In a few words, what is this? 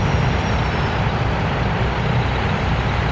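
bus engine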